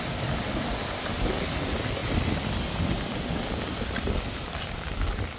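Heavy rain falling, a steady hiss with a low rumble underneath.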